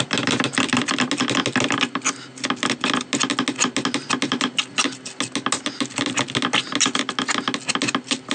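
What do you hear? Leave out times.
Chicken mince and green peppers sizzling steadily in a frying pan.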